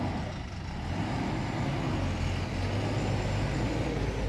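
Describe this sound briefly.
Heavy truck engines running as trucks crawl through deep mud and standing water.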